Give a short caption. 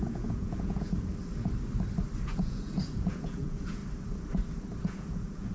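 Indoor room tone: a low steady hum and rumble.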